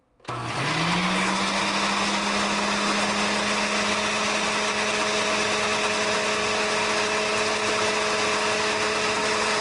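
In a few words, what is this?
blender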